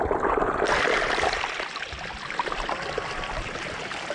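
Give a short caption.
Hot spring pond water heard through a submerged action camera: muffled gurgling with the highs cut off.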